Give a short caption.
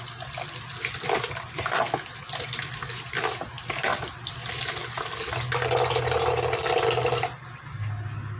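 Kitchen tap running into a plastic basin while hands knead and squeeze wet grated coconut to press out coconut milk, with repeated short splashing squelches.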